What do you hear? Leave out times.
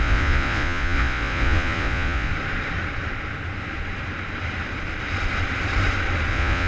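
Wind buffeting the camera microphone and knobby 29er mountain-bike tyres rolling fast over a dirt trail, a loud rumble with a steady hiss.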